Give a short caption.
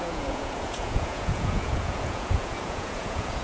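Fast-flowing river rushing over shallow riffles, a steady wash of water noise.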